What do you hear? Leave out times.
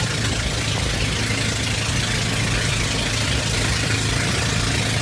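Boat engine running steadily with a constant low hum, under a steady hiss.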